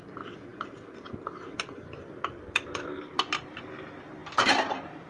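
Scattered sharp clinks of a small ceramic bowl knocked against a stainless steel stockpot as paste is emptied from it, with one louder, short clattering scrape near the end.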